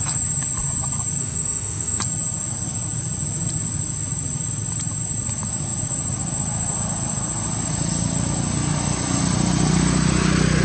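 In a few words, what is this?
vehicle engine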